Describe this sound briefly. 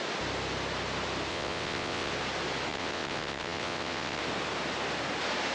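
Mountain stream rushing over rocks.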